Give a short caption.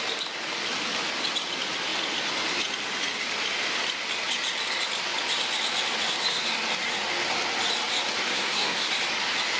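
HO scale model freight trains rolling on metal track: a steady rushing hiss of many small wheels on the rails.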